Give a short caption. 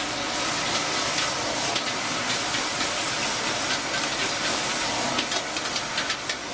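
Stir-frying in a wok over a high-flame gas burner: a steady sizzling hiss of food in hot oil.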